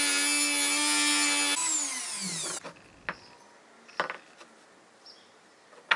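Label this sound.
power tool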